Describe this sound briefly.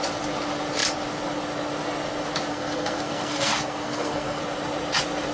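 Steady hum from the powered-up vintage PC, with a few sharp clicks spread out as a 5¼-inch floppy disk is put into its drive.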